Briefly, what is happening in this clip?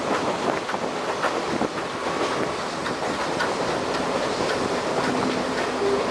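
Steam excursion train rolling along the track, a steady clatter and rumble of wheels and cars heard from an open car.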